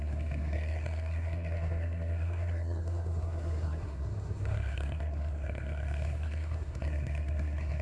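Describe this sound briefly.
Engine sound of an RC toy tractor.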